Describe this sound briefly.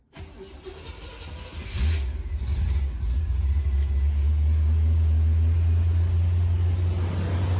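Cold start of a 1976 Corvette's Chevy 350 V8 with newly installed spark plugs.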